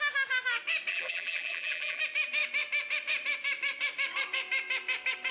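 White domestic duck quacking in a long, rapid, even run of about six quacks a second that sounds like laughter, cutting off abruptly at the end.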